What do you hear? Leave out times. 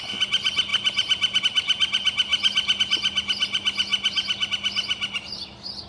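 Northern flicker drumming on a metal chimney cap, making two short ringing drum rolls.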